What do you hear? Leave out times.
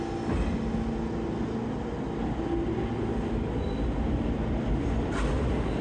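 R46 subway train pulling out of the station.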